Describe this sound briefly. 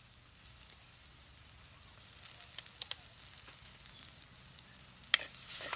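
Onion, green chillies and spices frying in oil in an earthenware pot, sizzling, with a spoon stirring and clinking against the pot.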